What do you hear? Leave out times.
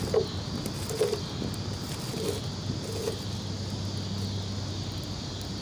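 Insects chirring steadily at a high pitch, over the occasional small crackle and pop of a campfire's glowing coals.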